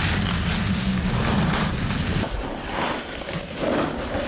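Wind buffeting an action camera's microphone while riding fast down a ski slope, a loud, steady rumble with a hiss of snow over it. It cuts off suddenly near the end.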